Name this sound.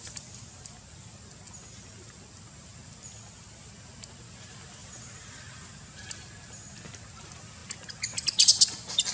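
rustle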